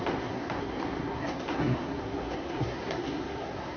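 A few faint, irregular clicks and light taps over a steady low hum and hiss.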